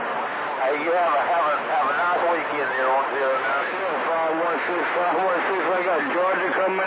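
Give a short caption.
A CB transceiver unkeys with a click, and after a moment's silence it receives channel 28 skip: the garbled, overlapping voices of several distant stations talking at once.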